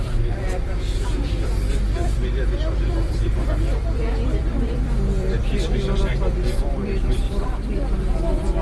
audresseles, kleiner supermarkt
mittags im kleinen supermarkt des ortes, diverse stimmen, das brummen der kühlanlage, das klingeln der kasse
fieldrecordings international:
social ambiences, topographic fieldrecordings
marktplatz, supermarkt